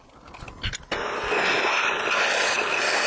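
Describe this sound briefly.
PM 727 milling machine's spindle running as a half-inch through hole is drilled and reamed in a metal block.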